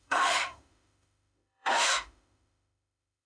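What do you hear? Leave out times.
Metal spatula scraping across a Blackstone's steel griddle top as fried rice is scooped up to serve.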